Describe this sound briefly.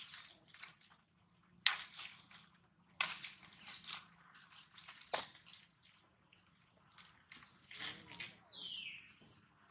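Dry leaf litter crunching and rustling in irregular bursts with scattered sharp clicks as macaques shift about while grooming.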